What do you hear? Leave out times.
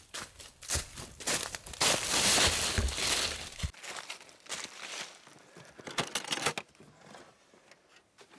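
Footsteps crunching through dry fallen leaves.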